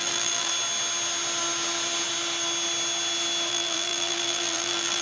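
Cordless drill running at a steady speed with an even whine, driving a 1/8-inch bit through a pre-drilled stainless steel band into the metal tubing under it.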